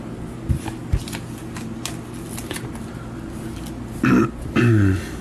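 Light ticks and rustles of trading cards being handled as a stack of cards is picked up. About four seconds in, a man makes two short throaty vocal sounds close together, each falling in pitch.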